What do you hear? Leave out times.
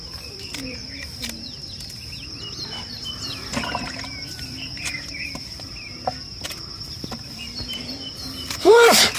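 Knife slicing fresh okra pods by hand, a run of small sharp clicks as the blade snaps through each pod and the rounds drop into a metal basin.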